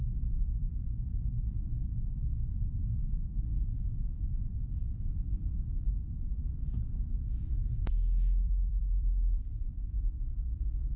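Car driving along a paved road: a steady low rumble of road and engine noise, swelling a little about seven and a half seconds in, with two brief clicks.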